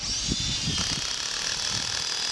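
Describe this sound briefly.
Cordless DeWalt drill/driver spinning a nut driver to tighten the rubber boot coupling on the pond pump's PVC pipe.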